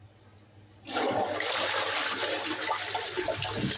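A loud rush of water that starts suddenly about a second in and keeps running steadily.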